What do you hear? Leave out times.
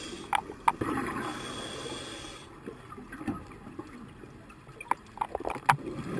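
Scuba regulator breathing underwater.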